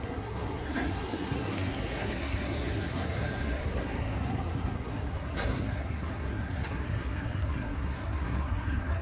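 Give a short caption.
Container freight train wagons rolling past over a level crossing: a steady, continuous low rumble.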